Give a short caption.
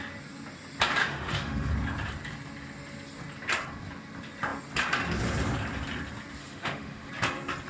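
Cat 320D hydraulic excavator digging: its diesel engine drones under load while the bucket scrapes and clanks against stones in the soil, with repeated sharp knocks and heavier surges as it scoops and lifts.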